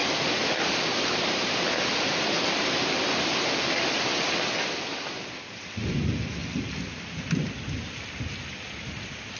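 A steady rushing hiss with a few faint soft clicks while marinated meat is squeezed and mixed by hand in a bowl. About six seconds in it changes to irregular low gusty rumbling of wind on the microphone outdoors beside a burning wood fire.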